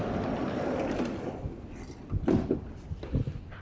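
Chalk on a blackboard: one sharp tap about two and a half seconds in, then a couple of lighter taps, over faint room noise.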